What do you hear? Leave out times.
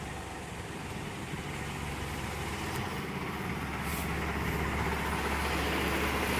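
Semi truck's diesel engine and tyres growing steadily louder as the tractor-trailer approaches and passes close by, a low steady engine hum over road noise.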